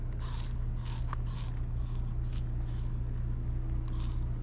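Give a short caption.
Trigger spray bottle squirting bug-remover cleaner onto the painted front cap of an RV: about twenty short hissing sprays in quick runs.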